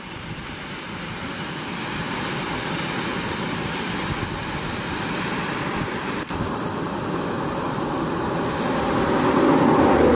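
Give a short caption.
Steady rushing roar of a tall waterfall.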